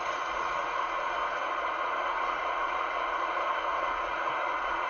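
Model Köf II diesel shunter's sound decoder playing a steady diesel idle through its small loudspeaker while the locomotive stands still; a thin, even engine noise with no deep bass.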